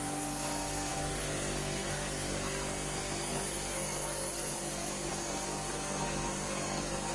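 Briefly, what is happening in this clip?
Vibratory bowl feeder running: a steady machine buzz over a dense hiss of loose plastic pen barrels rattling in the bowl.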